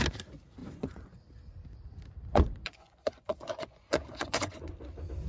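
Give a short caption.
Someone settling into a car.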